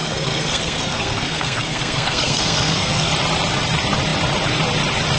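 Chakli dough sizzling and bubbling as it fries in hot oil: a quiet, steady crackle.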